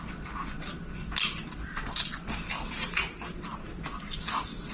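Close-miked eating sounds of a man eating fried rice with his hand: chewing and wet mouth noises, with two sharp clicks about one and a half seconds in and again near three seconds.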